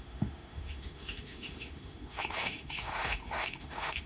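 Handling noises on a wooden work surface: a faint tap, then a run of short crunchy clicks and scrapes in the second half, the loudest just before the end.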